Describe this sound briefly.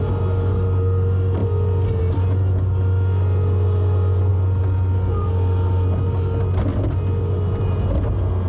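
John Deere 675B skid steer's engine running steadily at high revs.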